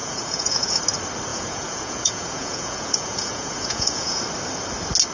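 Small, sharp metal clicks from a Spyderco Dog Tag Folder clone keychain knife handled by hand, as its little blade is swung out of the tag and folded back, a few spaced clicks with the loudest, a quick double click, near the end.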